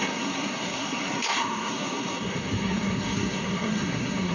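One sharp metallic clank about one and a half seconds in, a steel camshaft piece set down on the lathe's steel carriage, ringing briefly at a single pitch. A steady low machine hum of the workshop runs underneath.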